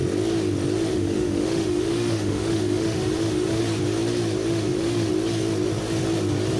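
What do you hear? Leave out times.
Honda Win motorcycle's small single-cylinder engine running, having started again after its flooded spark plug was dried.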